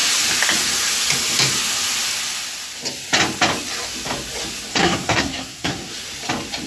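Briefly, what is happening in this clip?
Onion-tomato masala sizzling in a kadhai as dry spice powder goes in.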